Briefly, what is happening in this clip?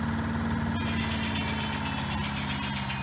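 Diesel engine driving a small circular sawmill runs steadily under load while the big circular blade saws through a log, with a high-pitched hiss from the cut over the engine drone.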